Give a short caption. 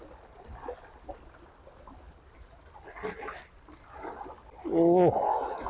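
Choppy sea washing and splashing against breakwater rocks, with wind on the microphone.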